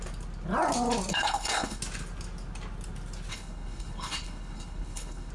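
A toy poodle barks once, about half a second in, quickly followed by a few sharp, loud clicks and a light clatter, with scattered faint clicks of play continuing afterwards.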